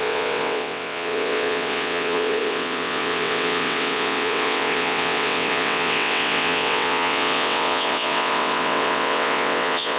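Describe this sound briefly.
Loaded diesel cargo truck labouring up a steep grade, its engine running steadily under heavy load and growing louder as it approaches.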